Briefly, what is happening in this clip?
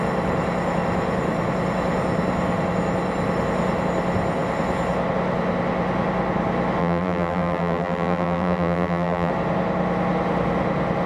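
Diesel engine of a small gravel-carrier ship running steadily as the ship moves slowly past.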